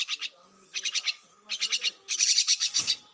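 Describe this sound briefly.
Myna calling: short trains of rapid, harsh clicking notes repeated again and again.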